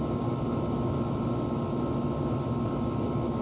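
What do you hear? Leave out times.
Outdoor air-conditioner condenser unit running: a steady, unchanging hum with a faint, higher steady tone over it.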